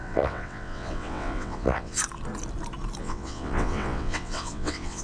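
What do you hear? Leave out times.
Biting and chewing frozen jelly, with many irregular sharp cracks and crackles as the hard frozen block breaks in the mouth.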